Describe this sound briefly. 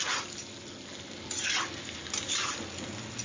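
Flat metal spatula scraping and stirring prawns and potato pieces around an iron kadai in repeated strokes, over a light sizzle of masala frying in oil.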